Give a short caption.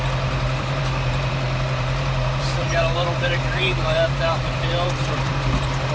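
Tractor engine running steadily under throttle, heard from the operator's seat in the cab.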